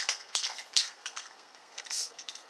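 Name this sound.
spray can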